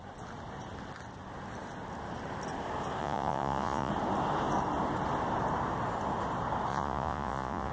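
Road traffic noise that swells to a steady rush about two and a half seconds in.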